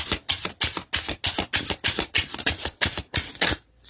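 Tarot cards being shuffled by hand: a quick, steady run of short card slaps, about six a second, that stops just before the end.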